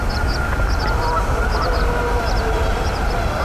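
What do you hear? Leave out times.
Geese honking on and off, over a low steady rumble.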